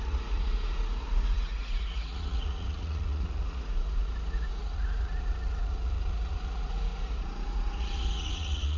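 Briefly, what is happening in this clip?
Go-kart engine running on board the kart during hot laps, its pitch rising and falling with the throttle through the corners, over a heavy low rumble of vibration and wind on the onboard microphone.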